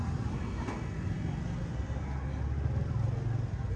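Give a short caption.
Busy street-market ambience: background chatter of many voices over the low rumble of motorbike engines.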